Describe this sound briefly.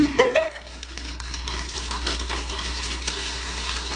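Plastic bag crinkling and crackling as it is handled, squeezed and twisted, a steady run of small crackles.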